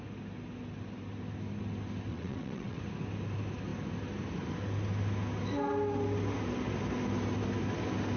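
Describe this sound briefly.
A GE CC 206 diesel-electric locomotive hauling an express train through a station without stopping. The diesel engine's steady drone builds as it nears.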